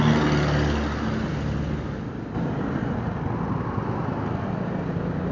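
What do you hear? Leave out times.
Riding in town traffic on a Suzuki Smash motorcycle: its small engine runs under way with road and wind noise, and other vehicles are close around.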